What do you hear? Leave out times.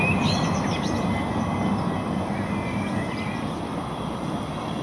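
Birds singing in short calls and trills over a faint, steady rumble from a distant steam locomotive working towards the listener.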